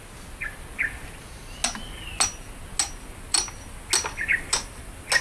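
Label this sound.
hammer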